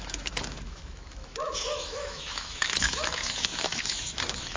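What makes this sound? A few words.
spray can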